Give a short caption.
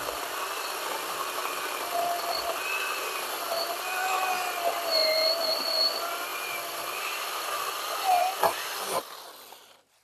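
A power saw running steadily while cutting.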